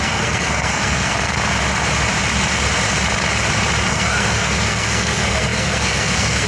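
The four Curtiss-Wright R-3350 radial engines of a Lockheed Super Constellation run steadily at low taxiing power, with a fast, low pulsing throb from the propellers.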